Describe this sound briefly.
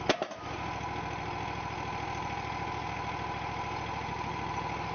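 Wood-Mizer LT35 portable bandsaw mill's 25 hp gas engine running steadily while the mill works a walnut log.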